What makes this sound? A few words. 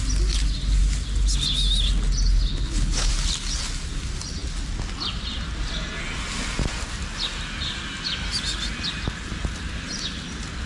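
bird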